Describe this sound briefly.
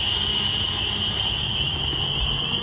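The twin electric motors and three-bladed propellers of a remote-control B-25 Mitchell model running with a steady high whine as it taxis over grass.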